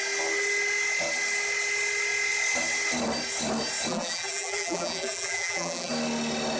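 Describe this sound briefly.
Homemade concrete-framed CNC mill cutting aluminium with an end mill.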